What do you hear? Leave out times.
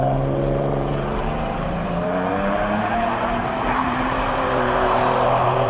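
Pickup truck doing a burnout. The engine revs up and holds high while the tyres spin and squeal on the pavement.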